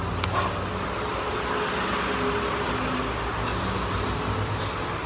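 Steady low background rumble and hiss of the surroundings, with a faint click about half a second in.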